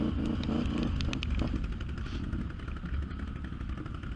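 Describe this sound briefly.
Side-by-side off-road vehicle engine running continuously under changing throttle, its revs rising and easing off, with occasional knocks and clatter.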